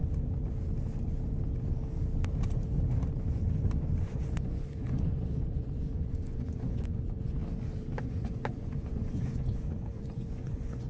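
A vehicle driving, heard from inside the cab: a steady low rumble with a faint steady hum and a few light ticks.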